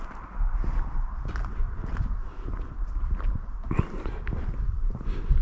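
Footsteps of a person walking on an asphalt parking lot, an irregular run of light steps.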